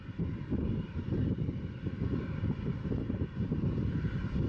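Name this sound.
jet engine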